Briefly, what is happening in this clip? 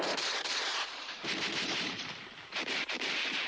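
Sustained battle gunfire: overlapping bursts from automatic weapons mixed with single shots, broken by a few short lulls.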